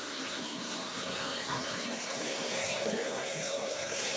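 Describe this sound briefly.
Water gushing from a pipe spout into a tiled basin and running off down a drain channel: a steady splashing hiss.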